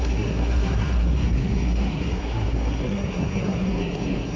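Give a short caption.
Fire engine's pump engine running steadily with a constant hum while a hose line knocks down a burning car, with the noisy rush of the water stream and fire.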